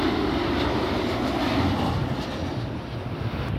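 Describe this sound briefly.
Twin-engine jet airliner, a United Boeing 737 on landing approach with its gear down, passing overhead.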